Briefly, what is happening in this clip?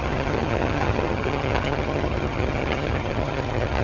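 The 1979 Caterpillar D6D crawler's 3306T turbocharged six-cylinder diesel working under load as it pulls a trailed V-Form subsoiler through stubble.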